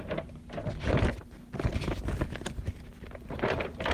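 Irregular handling noise: paper rustling and crinkling with light knocks, as a folded paper poster is moved about and turned over.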